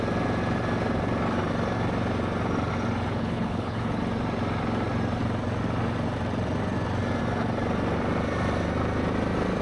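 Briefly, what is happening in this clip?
ATV engine running steadily at cruising speed, with a constant even hum.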